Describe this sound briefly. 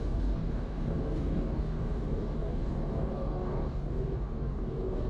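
Porsche Boxster S (986) flat-six heard from inside the cabin, pulling through a long gear with a slowly rising note.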